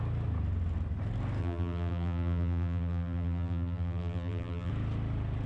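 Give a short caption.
ATV (four-wheeler) engine running steadily while riding.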